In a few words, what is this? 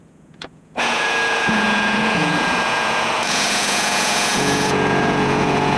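CNC router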